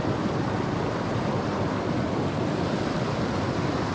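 Steady rushing of a creek's moving water, an even wash of noise with no break.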